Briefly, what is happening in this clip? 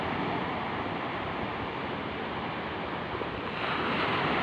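Surf breaking on a sandy beach.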